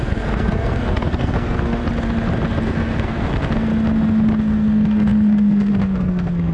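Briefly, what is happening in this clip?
A litre-class sport bike engine running at road speed through its gears.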